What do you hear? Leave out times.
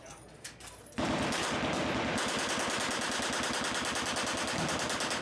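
Massed machine-gun fire from the firing line, many automatic weapons shooting at once so the shots run together into a continuous barrage.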